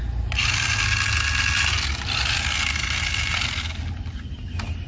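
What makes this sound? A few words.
toy car motor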